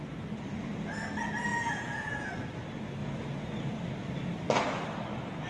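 A rooster crowing once in the distance, a single cock-a-doodle-doo of about a second and a half, over a steady low rumble. Near the end a single sharp knock, the loudest sound.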